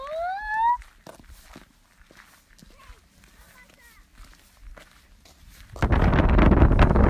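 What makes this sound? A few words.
wind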